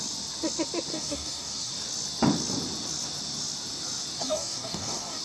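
A steady chorus of insects, crickets chirping as though night had fallen, set off by the darkness of a total solar eclipse. A few soft voices and a single sharp knock about halfway through sound over it.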